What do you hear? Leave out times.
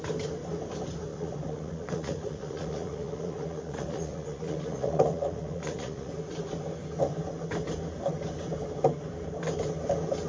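Seaton Tramway Car 2, a narrow-gauge electric tram, running steadily along the track: a constant hum and rumble of motors and wheels on the rails, with scattered sharp clicks now and then.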